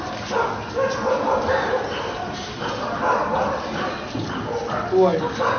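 Several people talking indistinctly at a moderate level, with short pauses and no clear single speaker.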